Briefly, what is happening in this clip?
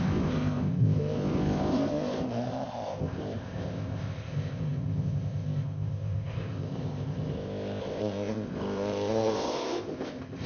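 Demolition derby car engines revving hard and easing off again and again, the pitch climbing with each burst of throttle as the cars accelerate.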